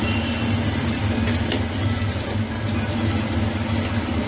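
Marinated mutton frying in oil in an aluminium pressure cooker as it is stirred with a steel ladle, which clinks against the pot twice, over a steady low hum.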